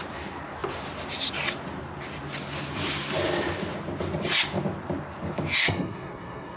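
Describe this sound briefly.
A hand spreader scraping fairing compound across a fiberglass cockpit surface as it is thinned and smoothed.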